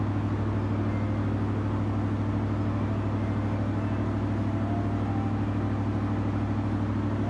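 Steady low drone of a train's diesel engine, holding one pitch with no rise or fall.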